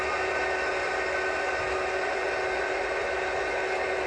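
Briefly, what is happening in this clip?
HO-scale model coal train with Rio Grande diesel locomotives running along the layout track, a steady mechanical hum with a few held tones.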